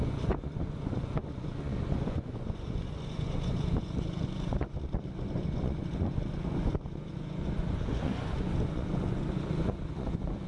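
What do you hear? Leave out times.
Cruiser motorcycle's engine running steadily under way, its note rising and falling as the throttle changes.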